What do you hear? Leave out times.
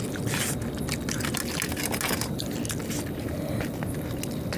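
People eating chicken curry and rice by hand: chewing and crunching, with frequent small clicks and scrapes of fingers on steel plates, over a steady low background hum.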